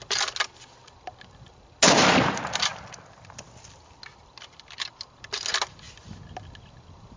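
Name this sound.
rifle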